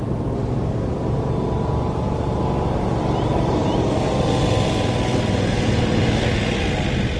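A distant engine's steady drone, swelling louder around the middle and then easing off.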